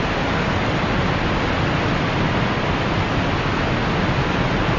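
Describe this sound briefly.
Steady rushing noise from a fast-moving boat, its wake churning white water, with heavy wind on the microphone.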